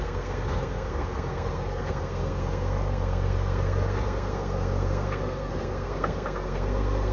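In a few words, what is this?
backhoe loader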